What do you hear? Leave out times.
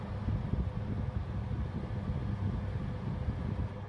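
Hotpoint oven door clicked open.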